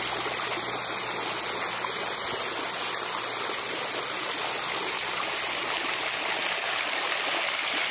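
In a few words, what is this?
fountain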